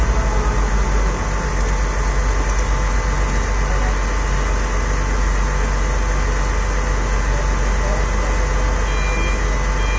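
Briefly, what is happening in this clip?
Heavy construction machinery running steadily.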